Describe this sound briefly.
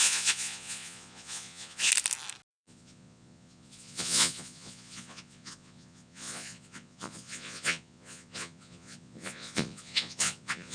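Slime being handled up close: sticky crackles, pops and tearing sounds as it is cut with scissors, squeezed and poked.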